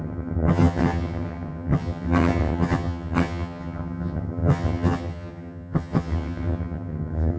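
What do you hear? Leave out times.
Fireworks display: aerial shells bursting in a rapid, irregular barrage of bangs over a continuous crackle.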